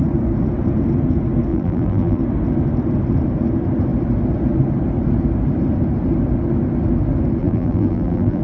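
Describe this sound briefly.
Aircraft cabin noise in flight: a steady low drone of engines and rushing air that does not change.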